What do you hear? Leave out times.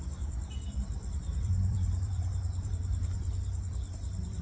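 An insect chirping steadily in a high, fast, even pulse, over a low steady rumble.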